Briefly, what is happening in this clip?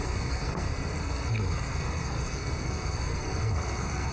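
Water sloshing and splashing as a caught herabuna is let back into the lake from a mesh net, with occasional sharp knocks and clicks.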